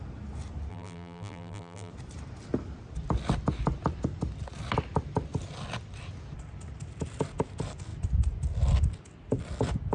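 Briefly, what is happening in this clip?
Knife blades chopping onion and tomato on a wooden cutting board over a layer of minced meat.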